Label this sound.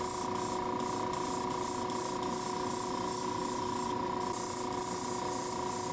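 airbrush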